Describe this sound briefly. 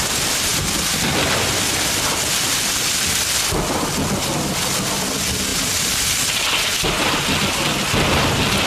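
Steady heavy rain with thunder rumbling again and again.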